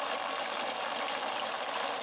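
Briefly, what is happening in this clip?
Aquarium water bubbling steadily: a dense, even crackle of fine ticks and splashes that does not change.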